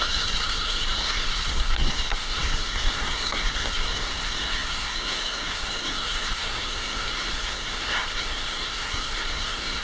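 Steady rushing of a waterfall and canyon river, an even hiss over a low rumble, with a few sharp clicks between about two and three and a half seconds in.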